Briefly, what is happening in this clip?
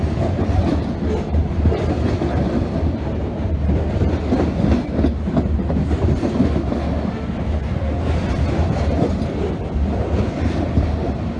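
Freight train of covered hopper cars and gondolas rolling past right beside the track: a steady, loud rumble of steel wheels on rail with repeated clacking as the wheels cross rail joints.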